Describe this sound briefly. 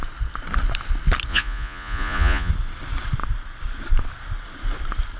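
Water rushing and splashing past an International Moth sailing dinghy.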